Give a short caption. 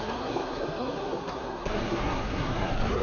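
Mercedes-Benz Unimog U 5023 truck with a 5.1-litre four-cylinder engine running under load as it drives over gravel and rock, with tyre and road noise.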